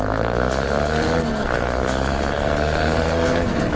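Bajaj Dominar 400's single-cylinder engine accelerating under hard throttle: the note climbs, drops at an upshift about one and a half seconds in, then climbs again until another shift near the end.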